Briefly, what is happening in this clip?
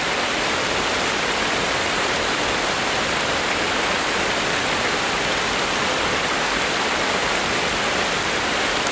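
A small cascade of stream water spilling over a low concrete weir: a steady, even rush of water.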